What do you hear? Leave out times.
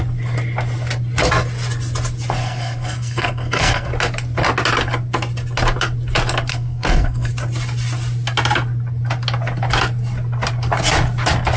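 Irregular plastic clicks and knocks from the Canon PIXMA TS5120 printer's plastic housing panels as they are pushed, handled and worked off their clips.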